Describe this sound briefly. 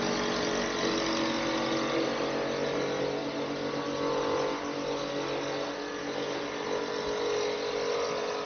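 Road traffic with a large vehicle's engine running, a steady drone with a hum in it.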